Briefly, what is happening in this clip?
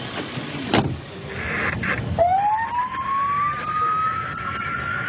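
Ambulance siren wailing, heard from inside the ambulance.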